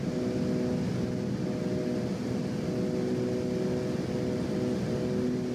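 Twin piston engines and propellers of a Beechcraft 58 Baron heard from inside the cabin in flight, a loud steady drone with several held tones over a rushing rumble, some tones swelling and fading.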